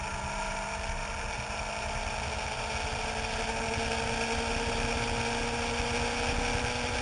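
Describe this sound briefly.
Suzuki GSX-R sportbike's inline-four engine running at cruising speed on the move.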